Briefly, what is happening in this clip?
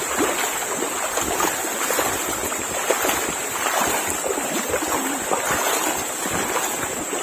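Several people wading through a shallow stream in sandals: water splashing and sloshing with each step in an irregular patter, over a steady high-pitched buzz.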